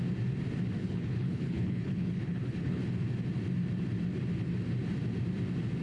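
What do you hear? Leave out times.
Steady cabin noise inside a Boeing 787-8 airliner on its approach: a constant low drone of engines and airflow with a fainter hiss above it, unchanging throughout.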